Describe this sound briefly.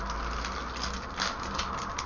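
A stack of trading cards being handled in its clear plastic wrap: scattered light clicks and crinkles of plastic and card.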